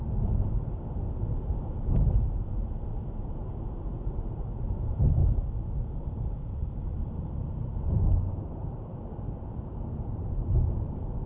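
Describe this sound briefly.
Mercedes-Benz W212 E-Class driving at city speed, heard from inside the cabin: a steady low rumble of tyre and engine noise, with a few short thumps from the road surface.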